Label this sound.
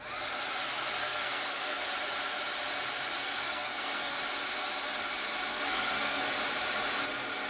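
heat gun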